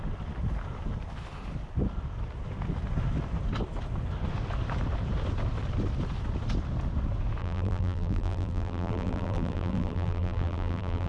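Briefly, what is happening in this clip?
Wind rumbling steadily on a helmet-mounted camera's microphone while a mountain bike rides down a dirt forest trail, with scattered clicks and knocks from the bike rattling over bumps.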